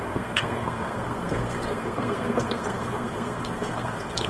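Pineapple juice pouring and dripping from an opened can into a blender jar, with a light click about half a second in.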